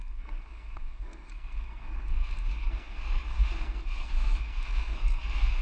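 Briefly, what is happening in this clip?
Wind buffeting the camera microphone over a Santa Cruz Nomad mountain bike rattling down a dirt trail at race speed.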